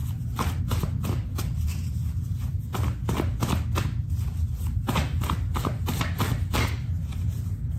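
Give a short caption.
A deck of cards being shuffled and handled by hand: a run of quick, uneven clicks, over a low steady hum.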